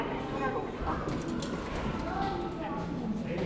Varese, Norditalien, Ausfahrt Tiefgarage
Varese, Einkaufzentrum, Ausfahrt à la Italia, Varese, ein Eldorado für Schokolade und ein Spaziergang in den Arkaden